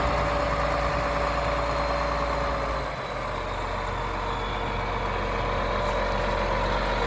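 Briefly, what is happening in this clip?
John Deere 4430's six-cylinder turbocharged diesel engine running steadily.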